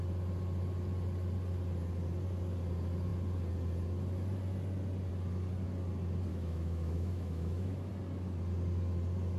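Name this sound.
excavator engine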